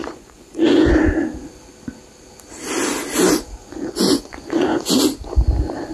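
A hiker's footsteps on a dirt and rock trail, roughly one step a second, with the walker's breathing. A loud breath comes about half a second in.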